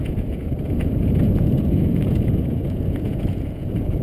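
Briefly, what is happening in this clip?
Wind buffeting a helmet-mounted camera's microphone along with tyres rolling on a dirt trail during a mountain-bike descent.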